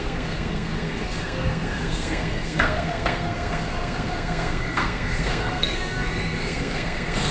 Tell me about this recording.
In the restaurant, Binaural recordings, Zoom H4n+ Soundman OKM II